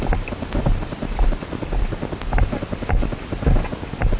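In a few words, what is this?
footsteps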